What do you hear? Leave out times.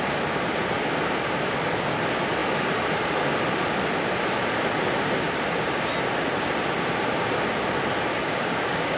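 Niagara Falls: a loud, steady roar of water plunging and churning over rocks.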